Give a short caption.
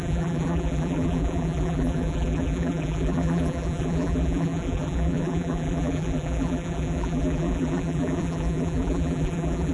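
Steady cabin noise of an Airbus A319 airliner in flight: a low, even rush of engines and airflow.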